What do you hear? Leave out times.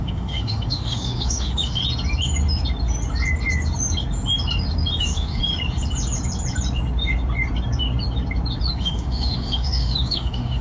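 Several birds chirping and trilling continuously in a dense chorus of short, high calls, over a faint low hum.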